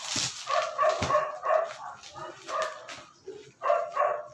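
A dog barking repeatedly in short runs of several barks, with plastic wrapping crinkling near the start.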